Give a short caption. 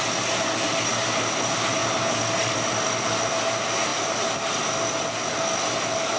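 Lockheed C-130 Hercules's four turboprop engines running steadily, a continuous loud drone with a steady high whine.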